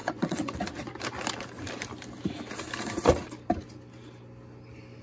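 Cardboard product box being opened by hand and a foam sponge filter slid out of it: irregular rustling, scraping and light knocks of cardboard, with a sharper knock about three seconds in, stopping a little before four seconds in.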